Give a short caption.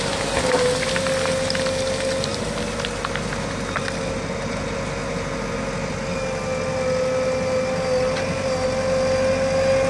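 JCB backhoe loader working river stones: its engine and hydraulics run with a steady whine while stones and gravel clatter in and out of the bucket.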